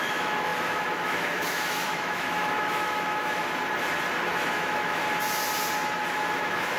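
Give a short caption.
Wood pellet production line machinery running: a steady loud din with several constant high tones over a broad rumble.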